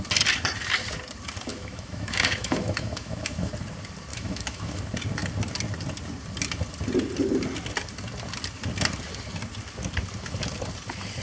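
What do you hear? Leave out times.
Stamp album pages burning in a fireplace: the flames make a low, fluttering rumble, with scattered crackles and snaps from the burning paper.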